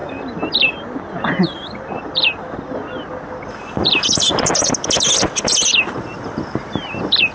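Birds chirping in the background, short curved notes repeated every second or so. About halfway through comes a loud, scratchy burst of noise lasting about two seconds.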